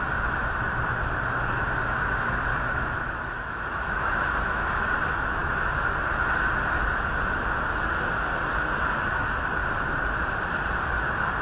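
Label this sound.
ambient noise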